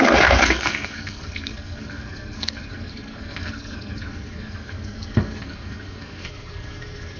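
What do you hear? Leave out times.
Sterling dual-flush toilet flushing.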